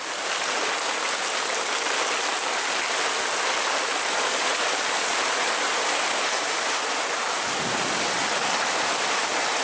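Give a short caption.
Heavy rain pouring down in a steady, even downpour.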